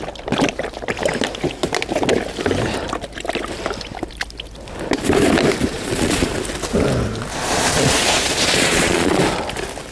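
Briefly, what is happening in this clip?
Crinkling of a plastic rubbish bag and crunching of dry leaves underfoot as litter is picked up and stuffed into the bag, with a few sharp clinks of glass.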